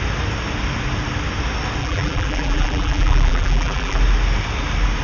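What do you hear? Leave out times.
Butler Newall CNC strut grinder's wheel grinding a rotating metal shaft: a steady, loud hiss over a low running rumble.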